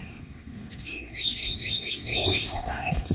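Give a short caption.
Caged mantenan gunung, a black-headed, orange-red songbird, singing in repeated bursts of rapid, high-pitched twittering.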